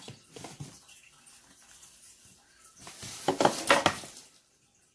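A rigid cardboard gift box being opened: a few light handling knocks at first, then about three seconds in, a burst of cardboard scraping and rustling lasting about a second and a half as the lid comes off.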